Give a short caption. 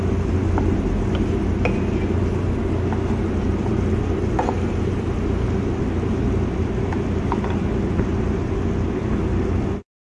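Mixed vegetables frying in a pan, with a few light clicks of the wooden spoon, over a steady machine hum.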